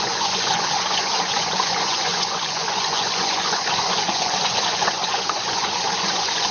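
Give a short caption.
Running water: a steady, even rush of flowing water with no change throughout.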